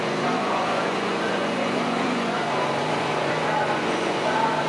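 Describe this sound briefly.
A small garden tractor's engine running steadily while hitched to a pulling sled.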